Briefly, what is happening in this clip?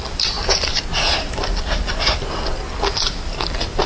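Close-up eating sounds: biting into and chewing cured pork tail and peppers, with wet mouth smacks, crunches and frequent sharp clicks over a low steady hum.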